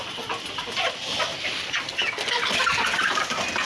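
Chickens clucking, with the clicks and rattle of dry feed being poured into a plastic hanging feeder and scooped from a bucket, busiest about two and a half seconds in.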